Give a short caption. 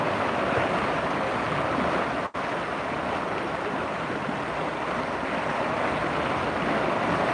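Choppy, muddy river water, small waves washing and splashing against the bank in a steady rush.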